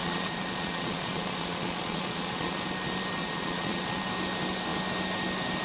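KitchenAid Artisan stand mixer running steadily at speed, its motor giving a constant hum as the whisk beats strawberry purée and egg white while hot sugar syrup is streamed in.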